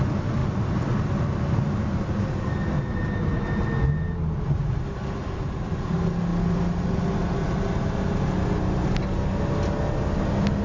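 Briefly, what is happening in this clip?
Porsche Boxster S race car's flat-six engine heard from inside the cockpit at racing speed, its note rising again and again as it pulls through the gears.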